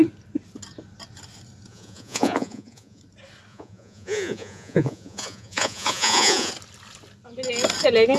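A few scrapes and knocks of a small trowel in dry soil, then water poured from a small container onto a heap of dry red soil for about two seconds, as soil is wetted for mixing into mud. A voice follows near the end.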